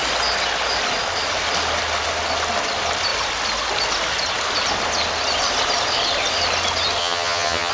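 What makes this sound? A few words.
river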